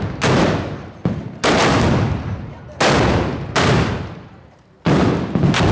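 Black-powder blunderbusses (trabucos) firing blank charges one after another: about seven irregularly spaced loud shots, each with a long echoing tail.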